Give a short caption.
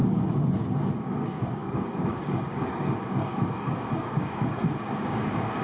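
Ex-Hannover Düwag TW6000 tram running along street track, heard from inside the driver's cab: steady wheel-on-rail rolling noise with clickety-clack over the rail joints.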